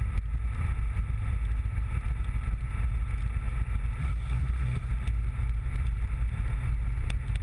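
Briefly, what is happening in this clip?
Honda VFR750's V4 engine running steadily at road speed, with wind rush and scattered light ticks.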